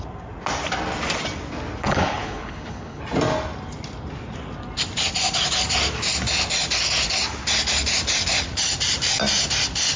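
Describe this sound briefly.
Hand scraper working on the aluminium gasket face of a 1.8 F18D4 cylinder head, scraping off old cork gasket and silicone residue.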